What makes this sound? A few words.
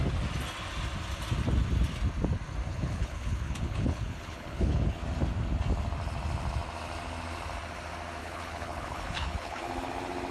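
tractor engine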